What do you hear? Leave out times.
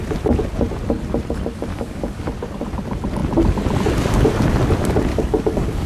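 Small boat moving over choppy water: waves splash and slap irregularly against the hull over a low steady rumble.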